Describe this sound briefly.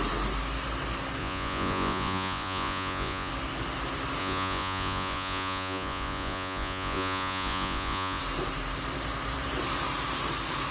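Gravity-feed air spray gun hissing as it sprays clear coat.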